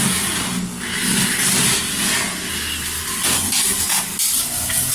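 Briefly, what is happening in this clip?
Electric juicer motor running under load as chopped fruit and vegetables are fed through it, with a steady hum.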